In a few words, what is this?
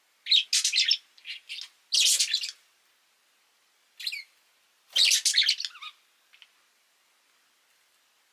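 budgerigar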